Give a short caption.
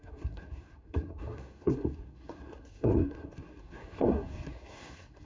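Hands working a sheet of watercolour paper over a wooden panel: irregular paper rustling and rubbing, with a few sharper knocks of the panel against the tabletop.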